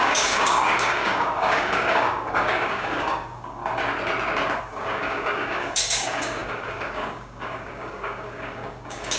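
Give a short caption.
A light-up plastic ball rolling around a plastic circuit-track cat toy as cats bat at it.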